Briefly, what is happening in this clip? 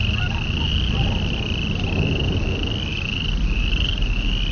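A chorus of calling animals.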